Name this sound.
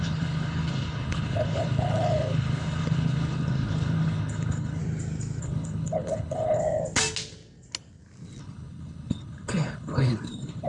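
air rifle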